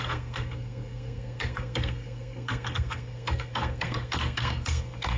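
Computer keyboard keys tapped one at a time in a faint, uneven run as a password is typed at a terminal prompt. A faint steady low hum runs underneath.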